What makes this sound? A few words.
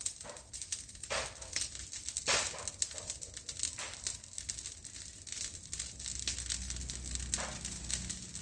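wind noise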